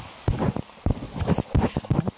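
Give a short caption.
Yellow Hunter rubber boots moving in a rain puddle: an irregular run of soft knocks and squelches.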